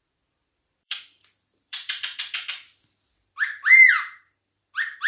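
A cockatiel calling: a short scratchy chirp, then a quick run of chattering chirps, then two whistles, each a short note followed by an arched whistle that rises and falls.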